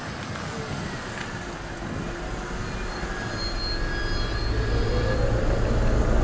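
A steady rumbling noise with hiss that grows louder from about halfway through.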